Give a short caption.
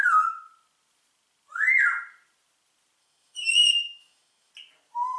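Congo African grey parrot whistling: about half a dozen short whistles that rise and fall in pitch.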